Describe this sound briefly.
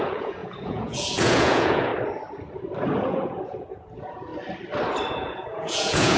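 Kicks and strikes landing on Thai pads: a run of hard thuds.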